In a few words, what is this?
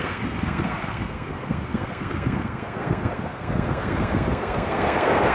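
ocean waves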